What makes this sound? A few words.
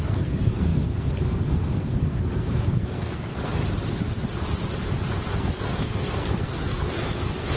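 wind noise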